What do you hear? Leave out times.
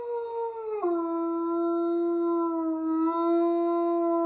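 A dog howling.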